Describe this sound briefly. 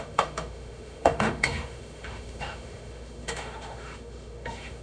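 A spatula stirring shrimp filling in a frying pan, with repeated scrapes and knocks against the pan and a light sizzle of food cooking.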